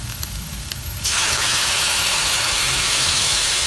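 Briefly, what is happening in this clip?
Chicken and lemongrass stir-frying in a hot steel wok, sizzling, with a couple of metal spatula taps on the pan.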